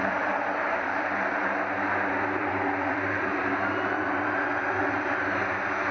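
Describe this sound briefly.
Four-engine Lockheed Martin C-130J Super Hercules turboprops (Rolls-Royce AE 2100) running as the aircraft taxis and turns on the runway: a steady propeller drone with whining tones that bend slowly up and down.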